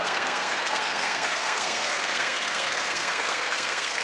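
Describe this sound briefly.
Studio audience applauding, a dense, even clapping that holds steady.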